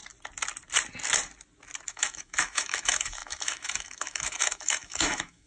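A 3x3 Rubik's cube being turned quickly by hand, its plastic layers clicking in a fast, irregular run of turns, with one sharper click near the end.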